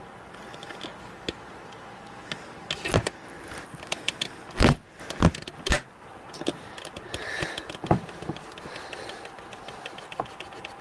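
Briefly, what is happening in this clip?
Handling noise close to the microphone: a few sharp knocks and clicks.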